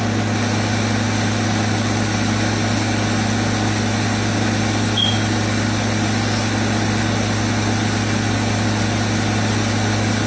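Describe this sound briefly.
Electric dog grooming clippers running with a steady, unchanging buzz.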